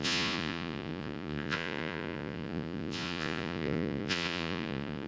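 Four sharp metal knocks and scrapes about every second and a half, from work on the steel floor and wall panels of an empty corrugated-steel grain bin, each one trailing off in the bin's echo.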